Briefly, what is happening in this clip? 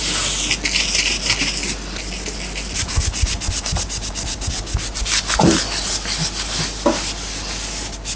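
A cloth rubbing and wiping over a hard window sill. Scattered knocks and clatter of things being handled run through it.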